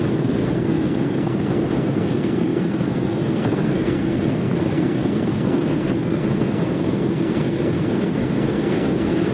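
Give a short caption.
Cabin noise of a Boeing 737-300 landing and rolling out, heard over the wing: the CFM56 engines and airflow make a loud steady rumble.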